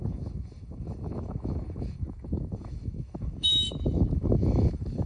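Wind rumbling on the microphone, with one short, shrill blast of a dog-training whistle about three and a half seconds in, the stop signal to a retriever running a blind.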